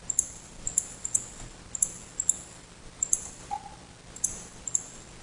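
Computer mouse button clicking, about a dozen faint, light, high clicks at an uneven pace, some in quick pairs, as line segments are picked one after another for trimming in CAD software.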